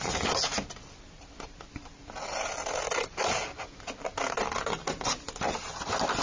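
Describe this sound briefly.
Scissors cutting into cardstock: a run of crisp snips and short scraping blade strokes, coming in several bursts with pauses between.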